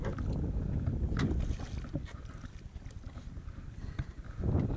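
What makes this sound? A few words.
wind noise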